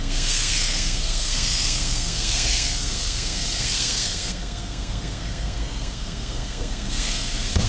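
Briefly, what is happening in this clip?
Handheld steam iron hissing in repeated bursts of steam as it presses a gown's fabric, over a steady low hum.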